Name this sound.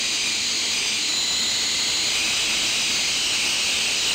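RC helicopter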